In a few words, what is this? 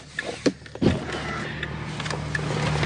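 car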